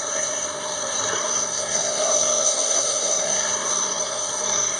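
Blade 450X electric RC helicopter flying low: a steady high-pitched whine from its brushless motor and spinning rotors, growing louder over the first two seconds and then holding.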